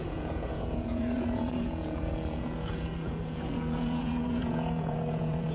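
Pitts Special aerobatic biplane's engine and propeller droning steadily in a vertical climb, with a higher tone coming in twice.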